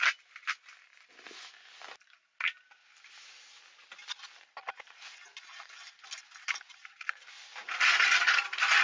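Light clicks and knocks of a propane cylinder being handled and set into its plastic base stand. About eight seconds in there is a loud hiss lasting just over a second as a camp stove is screwed onto the cylinder's valve, propane escaping briefly while the threads seat.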